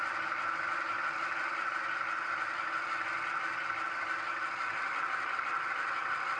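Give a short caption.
Diesel engine sound from a model locomotive's DCC sound decoder, played through its small onboard speaker and running steadily, with some rattle of the model's wheels on the track.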